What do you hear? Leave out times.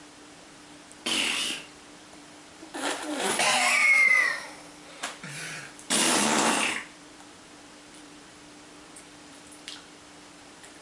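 A baby laughing and squealing in short bursts with pauses between them.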